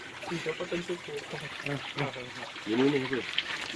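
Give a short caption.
Shallow creek water trickling and splashing as a dip net is worked through it, with a person's voice talking over it.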